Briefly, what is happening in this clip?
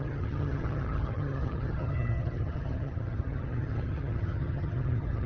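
Outdoor city ambience: a steady low rumble of distant traffic with wind on the microphone.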